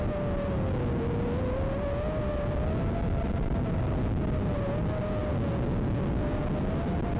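FPV quadcopter's motors and propellers heard through the onboard microphone over the analog video link, buried in loud constant hiss. A whine wanders up and down in pitch throughout.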